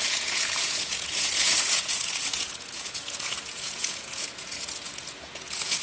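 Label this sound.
plastic bag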